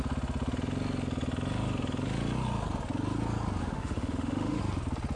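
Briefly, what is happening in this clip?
KTM 500 single-cylinder four-stroke dirt bike engine running at low speed, the throttle opened and eased off again and again as the bike crawls over rocks. There are a few sharp knocks along the way.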